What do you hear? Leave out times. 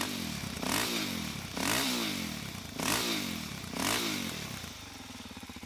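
A 2008 Suzuki DR-Z400SM's single-cylinder four-stroke engine idles steadily through a Yoshimura RS2 exhaust.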